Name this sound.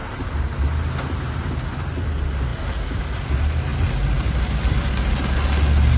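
vehicle engine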